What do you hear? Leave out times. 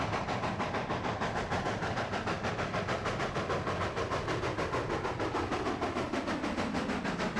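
Train running along the track: a steady, fast clatter of wheels and running gear.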